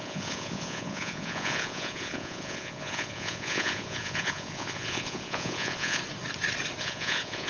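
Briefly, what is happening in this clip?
Loose earth being scraped and scooped by hand at the bottom of a dirt trench: a busy run of irregular short scrapes and scuffs.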